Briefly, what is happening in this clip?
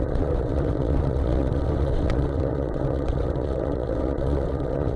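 Steady road noise from a Focus Mares CX cyclocross bike riding on wet tarmac: tyre rumble and wind on the bike-mounted camera's microphone, with a few faint clicks.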